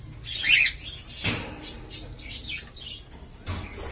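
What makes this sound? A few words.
parakeet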